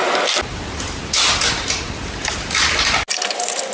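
Shredded cheese being sprinkled by hand from a plastic bag over food, with a few short rustles and crinkles; near the end it gives way to a quieter stretch with a faint steady tone.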